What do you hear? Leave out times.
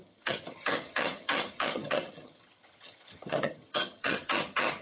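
Copper hammer tapping the motor's mounting pin through the pillar drill's head.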